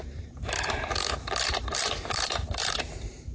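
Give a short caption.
Socket ratchet clicking in quick runs.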